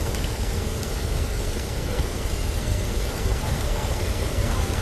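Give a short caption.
Steady hiss of rain and traffic on a wet road, with a low rumble underneath.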